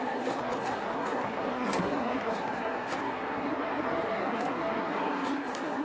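Idler pulley, off the engine's serpentine belt drive, spun by hand: its bearing gives a steady rough whir with a few light ticks. This is the pulley that was making the buzzing noise under the hood.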